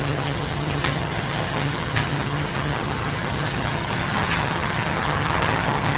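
A cricket chirping steadily outdoors, a short high chirp about every half second, over a constant hiss and a low hum.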